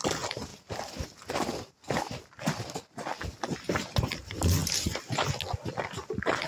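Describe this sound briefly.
A hiker's footsteps on a mountain trail, an irregular run of scuffs and clicks as he walks downhill.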